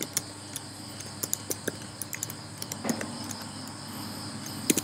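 Computer keyboard keys being tapped as a word is typed: a faint, irregular run of short clicks over a steady background hiss.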